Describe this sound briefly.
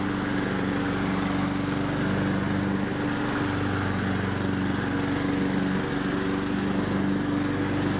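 Honda HRR216 walk-behind lawnmower's single-cylinder four-stroke engine running steadily at a constant speed while cutting grass.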